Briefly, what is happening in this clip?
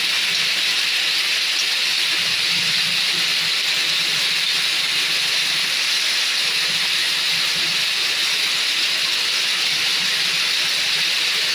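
Heavy rain falling steadily, an even hiss of a tropical downpour on wet ground and puddles.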